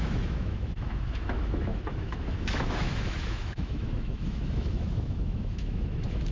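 Small outboard-powered boat running through choppy sea, with wind buffeting the microphone in a steady low rumble and spray hissing off the hull, louder splashes near the start and about two and a half seconds in.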